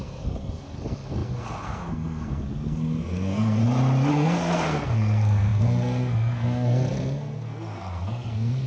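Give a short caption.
Rally car engine on a snowy stage, its pitch rising and falling over and over as the driver works the throttle, growing louder as the car approaches and passes.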